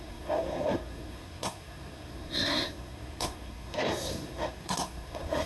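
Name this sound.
clicks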